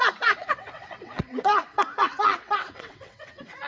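A person laughing in two runs of short, quick "ha" bursts, each falling in pitch, with a brief pause between the runs. A single sharp pop comes about one and a half seconds in.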